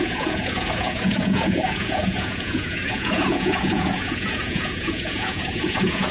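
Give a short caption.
Belt-driven rag-shredding machine running steadily as old cloth is fed into it, a constant rushing noise with uneven low rumbles from the beater and belt.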